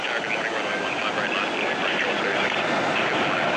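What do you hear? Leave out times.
Boeing 737 jet engines running up to takeoff thrust during the takeoff roll.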